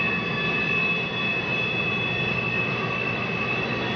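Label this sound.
freight train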